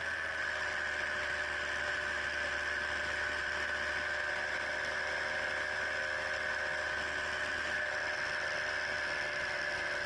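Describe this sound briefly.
Paramotor engine and propeller running steadily in flight.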